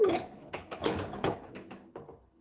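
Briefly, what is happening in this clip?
Pinball flipper and slingshot solenoids firing on a wooden homebrew playfield: a series of sharp mechanical clacks and knocks as the steel ball is batted around.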